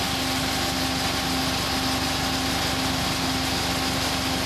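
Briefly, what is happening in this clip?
John Deere combine harvester running steadily while it unloads corn through its auger into a grain cart.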